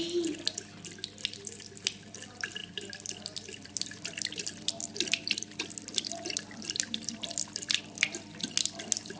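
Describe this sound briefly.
Thin stream of tap water running into a ceramic bathroom sink, spattering irregularly as a cat laps at it with its tongue. A steady low hum sits underneath.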